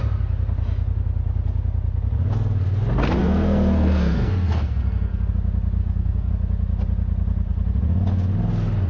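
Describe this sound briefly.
Off-road vehicle engine revved in short repeated surges that rise and fall in pitch.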